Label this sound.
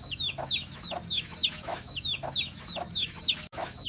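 chicken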